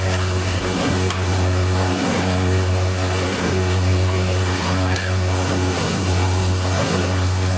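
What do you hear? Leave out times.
Cooking on a large flat iron tawa griddle: a steady rushing hiss with a low hum beneath it, broken by sharp metal clacks on the griddle.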